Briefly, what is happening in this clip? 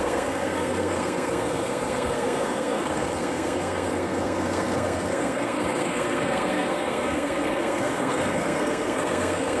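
Hand-held propane torch hissing steadily as it heats an iron nail at the anvil foot.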